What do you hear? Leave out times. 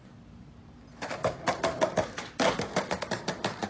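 Skateboard clattering on concrete patio pavers.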